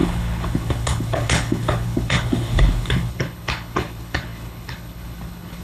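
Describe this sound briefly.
Scattered small clicks and taps of drawing tools on paper at a table, irregular and quiet.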